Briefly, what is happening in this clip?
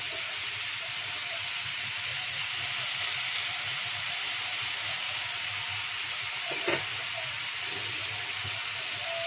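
Carrots, mushrooms and baby corn sizzling steadily in a hot wok as they are stir-fried.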